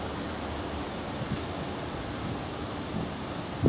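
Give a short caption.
Steady street traffic noise that slowly fades.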